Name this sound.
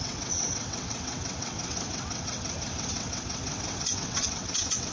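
metal frame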